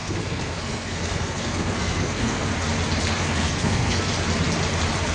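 Steady rain pattering on a roof and on wet ground, a dense even hiss that grows a little louder about two seconds in.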